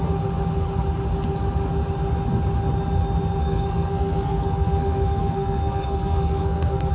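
Airbus A319 cabin noise while taxiing: a steady low rumble from the engines at taxi power, with a constant held hum-like tone over it.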